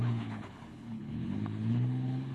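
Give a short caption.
Toyota FJ Cruiser's 4.0-litre V6 engine revving up and down under load on a steep off-road climb.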